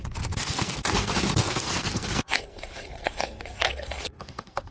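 Paper wrapper of a McDonald's chicken sandwich crinkling and crackling as it is handled and opened: a dense run of sharp crinkles that changes abruptly about halfway through.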